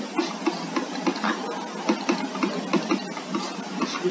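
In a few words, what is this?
stylus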